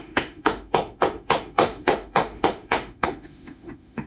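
One person clapping their hands in a steady rhythm, about three to four claps a second. The claps stop about three seconds in, followed by a few soft ones.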